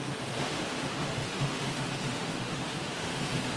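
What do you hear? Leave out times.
Heavy storm rain pelting a car's windscreen and roof, heard from inside the car as a steady rushing noise.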